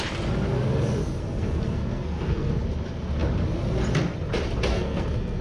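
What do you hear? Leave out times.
Peterbilt 520 garbage truck with a McNeilus AutoReach automated side-loader running, its hydraulic arm dumping a cart with scattered knocks and clatter and a hiss of air brakes.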